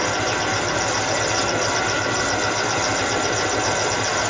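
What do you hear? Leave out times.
Metal lathe parting off a steel bar with a carbide insert in a homemade parting tool holder.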